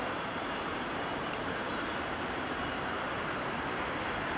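Steady rushing outdoor background noise with no distinct event, with a faint high-pitched tick repeating about four times a second.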